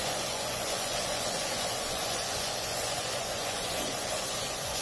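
Chopped vegetables in sauce sizzling steadily in a wok over high heat.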